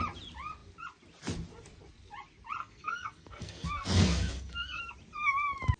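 Young puppies whimpering and squeaking in a dog house: many short, high, rising-and-falling cries, ending in a couple of longer falling whines. A loud scuffle and bump about three and a half seconds in as a person crawls into the plywood dog house.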